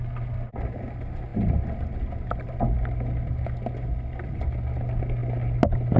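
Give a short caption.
A steady low machinery hum heard underwater in a crab holding tank.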